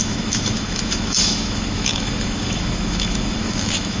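Screwdriver tightening the terminal screws of an extension-cord repair plug: faint scraping and small clicks, with one sharper click just over a second in, over a low steady hum.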